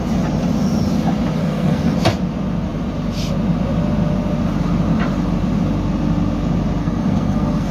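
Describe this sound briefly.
JCB 3DX backhoe loader's diesel engine running steadily under load while the backhoe digs soil and swings it over to a tipper truck. Three sharp knocks stand out, spaced well apart.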